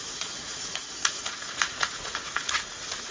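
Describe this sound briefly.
Sliced onions sizzling in hot coconut oil in an aluminium pressure cooker while being stirred with a wooden spatula: a steady frying hiss with frequent sharp ticks as the spatula scrapes and knocks the pot.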